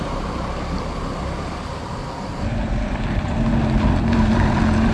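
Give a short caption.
A car driving past on a rough dirt road.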